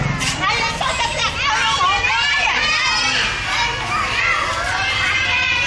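Children's high voices shouting and calling out over one another as they play outdoors.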